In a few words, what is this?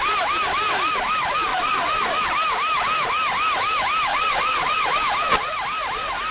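siren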